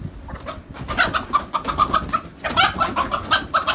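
Chickens squawking in alarm while being chased with a net: a fast, loud run of repeated squawks that starts about a second in.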